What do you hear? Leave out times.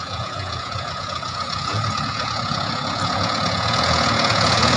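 Engine of an engine-swapped Suzuki Jimny off-roader revving up and down as it drives over rough ground.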